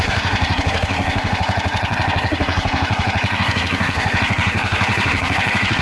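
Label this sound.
motorcycle engine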